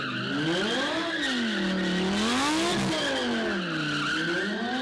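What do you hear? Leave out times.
Supercharged Lamborghini Huracán V10 with a titanium exhaust.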